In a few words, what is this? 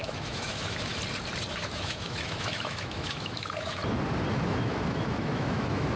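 water pouring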